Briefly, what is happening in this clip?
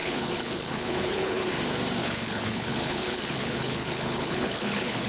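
LASKI F500H stump grinder running under load, its cutter wheel chewing into the wood of an ash stump's core. The engine note dips and recovers as the wheel bites; the wheel has freshly fitted cutting teeth.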